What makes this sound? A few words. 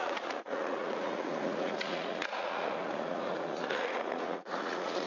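skateboard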